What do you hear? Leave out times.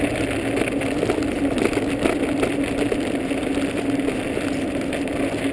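Dog scooter rolling over a snow-covered path behind a team of dogs: a steady rumbling hum from the tyres, with small rattles.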